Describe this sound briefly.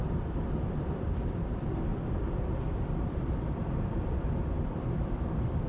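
Steady cabin noise of a Boeing 787-9 airliner in flight: a constant low rush of airflow and engine noise, with a faint steady hum through it.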